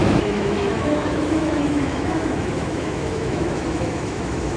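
Underground metro station: an MTR train running, a steady low rumble with a faint whine.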